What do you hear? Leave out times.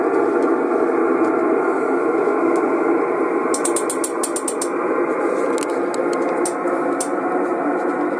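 Steady static hiss from a Yaesu FT-450D transceiver's speaker, receiving on 27.555 MHz upper sideband in the 11 m band. The hiss is dull, with the top cut off by the receiver's narrow audio passband.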